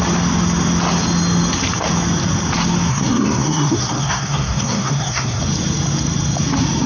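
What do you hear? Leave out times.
Steady high-pitched drone of an insect chorus.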